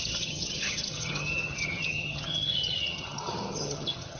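Garden hose spraying a fine shower of water over a lovebird's wire cage, a steady hiss and patter. Lovebirds chirp a few times in short high calls in the middle.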